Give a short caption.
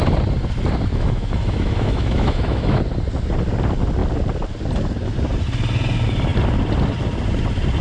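Wind buffeting the microphone of a moving motorcycle, a steady loud rumble over the engine.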